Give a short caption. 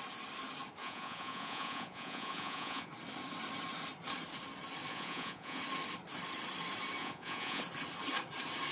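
Wood lathe turning, with a tool cutting into the spinning wood: a steady high hissing scrape over a faint steady whine, broken by frequent brief gaps.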